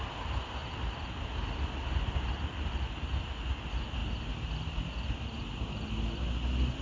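Crickets chirring in a steady high band over a low rumble, which grows a little louder near the end.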